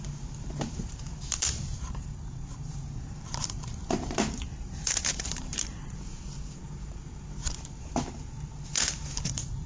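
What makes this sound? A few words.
action figures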